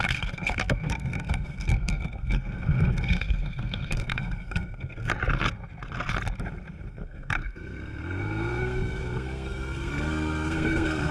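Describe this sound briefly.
Dirt bike being handled after a fall.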